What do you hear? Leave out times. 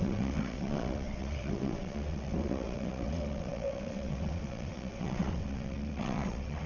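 Moscow Metro 81-775/776/777 train running between stations, heard from inside the car.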